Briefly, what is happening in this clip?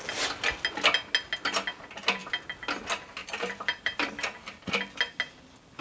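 Hydraulic bottle-jack shop press working a bending die on aluminum bracket stock.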